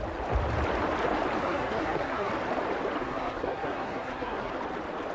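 Shallow mountain brook running over rocks and stones, a steady babbling hiss of water.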